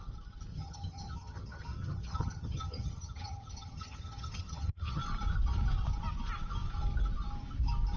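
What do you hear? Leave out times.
A grazing sheep flock with its bells ringing steadily and an occasional bleat, over a low rumble.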